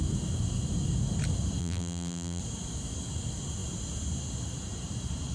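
Night insects, crickets, chirring steadily over a low, uneven rumble. Two short high chirps come about a second in.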